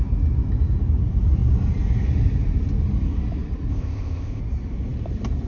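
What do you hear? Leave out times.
Car driving slowly through town streets: a steady low rumble of engine and tyres on the road.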